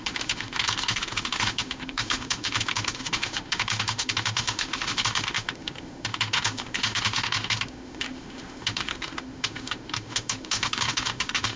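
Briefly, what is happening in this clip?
Continuous fast typing on a computer keyboard: a dense run of key clicks, broken by a few brief pauses.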